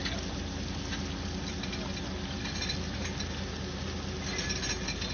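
Fishing boat's engine and deck machinery humming steadily, with a few faint clinks from the deck as the net is hauled.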